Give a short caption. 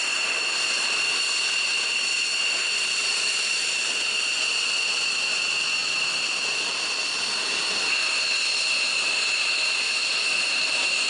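Fighter jet engines running at ground idle on the flight line: a steady high-pitched whine over a constant rushing noise.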